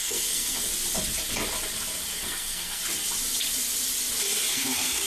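Bathroom sink tap running, water hissing steadily into the basin with a few short splashes, then cutting off suddenly near the end.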